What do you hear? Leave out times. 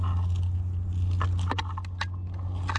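Dry leaf litter and twigs crackling and crunching as a person moves a hand through them on the forest floor, with scraping and rustling, over a steady low hum.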